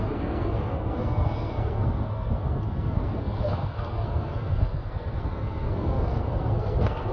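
Steady rushing noise of a mountain bike ridden fast along a city street, with car traffic around it. A man's voice comes in near the end.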